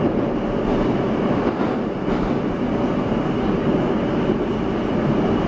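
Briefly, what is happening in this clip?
Moscow Metro 81-740/741 'Rusich' articulated train running through a tunnel, heard from inside the car: a steady rumble of wheels on rails with scattered clicks.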